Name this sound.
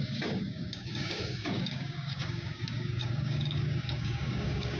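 spanner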